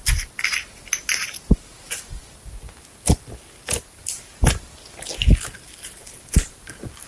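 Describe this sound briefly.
Close-up handling sounds of a plastic pencil sharpener and a glass tray of slime: a few short scraping rustles.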